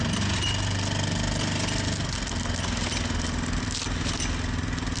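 Small two-horsepower outboard motor idling, a steady low drone that shifts slightly in pitch about two seconds in.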